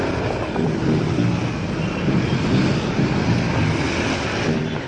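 Road noise from riding a motorbike or scooter through city traffic: the bike's engine and passing vehicles, with wind buffeting the microphone.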